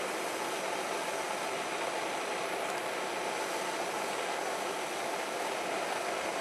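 Handheld gas torch burning with a steady hiss as its flame heats a utility knife blade.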